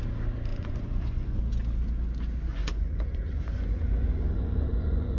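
Diesel air heater running with a steady low hum, its note dropping to a lower hum about a second in as it switches into its low setting. Scattered light clicks and knocks over it.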